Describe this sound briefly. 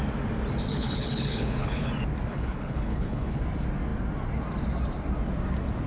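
Steady low outdoor rumble of harbour ambience.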